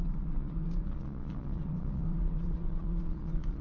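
The Ford Bronco Raptor's 3.0-litre twin-turbo V6 drones at steady revs, heard from inside the cabin over the low rumble of tyres on a dirt trail. Faint ticks are scattered throughout.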